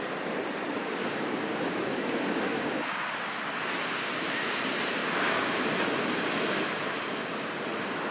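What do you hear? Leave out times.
Ocean surf: small waves breaking and washing up a sandy beach in a steady rush, with wind on the microphone.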